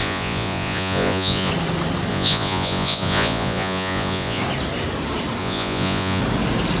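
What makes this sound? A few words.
chirps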